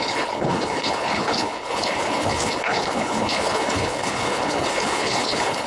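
Spoonfuls of potato-and-spinach (aloo palak) pakora batter deep-frying in hot oil in a wok: a steady sizzle with scattered crackles and pops.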